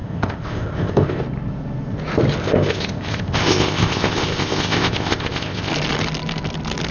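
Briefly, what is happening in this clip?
Clear plastic bags crinkling and rustling as bagged cables and a power adapter are handled and unpacked, with a few sharp knocks of packaging being moved; a steady low hum runs underneath.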